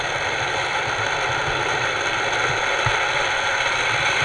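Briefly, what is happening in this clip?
Steel ball-bearing wheels of a wooden home-made cart rolling on asphalt: a steady grinding rattle that grows louder as the cart gathers speed downhill.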